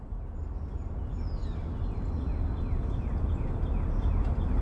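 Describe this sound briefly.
Outdoor ambience fading in.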